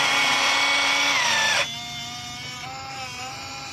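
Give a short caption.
Electric motors of a Huina radio-controlled toy excavator whining as it digs, the pitch stepping and gliding up and down as the boom, arm and bucket move.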